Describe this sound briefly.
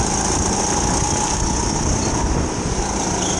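Racing go-kart running hard around an indoor track.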